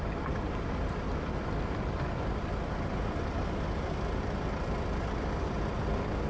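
Steady low rumble with a hiss, unchanging throughout.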